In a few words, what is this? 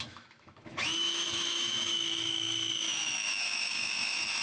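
power drill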